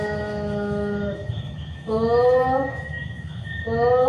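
A person's voice drawing out long vocal notes: one held level for over a second, then two shorter ones that rise in pitch. A faint steady high whine runs underneath.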